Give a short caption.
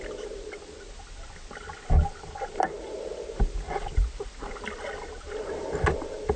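Muffled underwater sound picked up through a camera housing.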